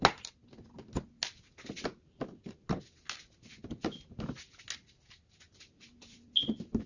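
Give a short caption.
Irregular clicks, taps and crinkles of hands handling and pulling off the plastic body shell of a 1/5-scale RC car.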